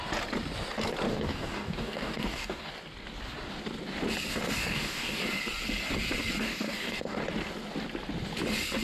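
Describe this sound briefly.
Mountain bike riding down a rocky trail: tyres rolling and bumping over rock and dirt, the bike rattling with frequent sharp knocks and clatter, and wind buffeting the microphone.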